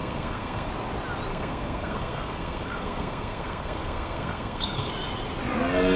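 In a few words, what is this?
red deer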